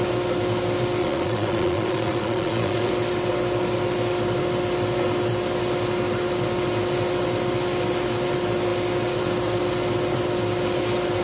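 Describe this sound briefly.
Wood lathe running steadily at speed, a constant hum with a fixed whine over even machine noise, while sandpaper is held against the spinning wooden pen blank.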